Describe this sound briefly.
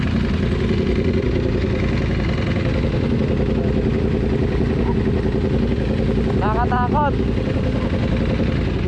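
Ducati Panigale V4 Speciale's V4 engine idling steadily in neutral while stopped.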